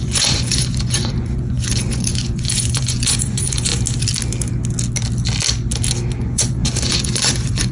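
Jewelry being handled: scattered light clicks and clinks of small metal pieces and chain, with bursts of quick rattling and rustling, over a faint steady hum.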